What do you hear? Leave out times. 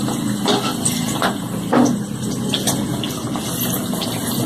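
Dal kachoris deep-frying in hot oil in a metal kadhai, a steady sizzle.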